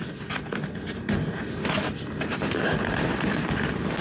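Cardboard shipping box being handled and worked open by hand: scattered light knocks, taps and scrapes of cardboard at irregular moments.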